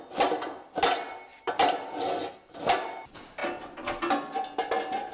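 Metal pipe clanking against metal: a quick, irregular series of sharp knocks, each leaving a short ringing tone.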